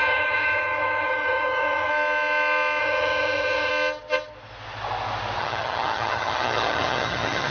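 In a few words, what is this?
passenger train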